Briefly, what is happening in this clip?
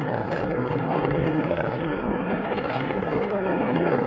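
Jet noise from a USAF F-15 fighter's twin turbofan engines as it flies low past and banks overhead to land.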